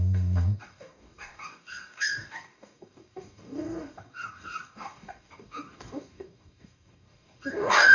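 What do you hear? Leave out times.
Dogs whining and squealing.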